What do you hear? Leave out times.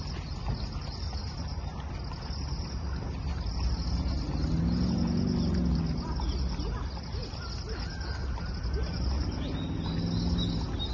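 Insects chirping in a steady, pulsing high drone over low outdoor rumble.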